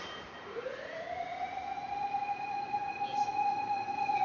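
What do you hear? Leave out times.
Ambulance siren wailing, getting louder.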